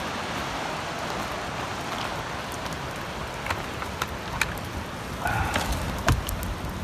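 Campfire crackling: a faint steady hiss with scattered sharp pops, more of them in the second half.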